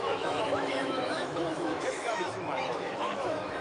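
Street crowd chatter: many voices talking at once, overlapping into a continuous babble with no single speaker standing out.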